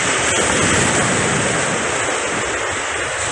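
Sea surf breaking and washing up a beach: a steady rush of water.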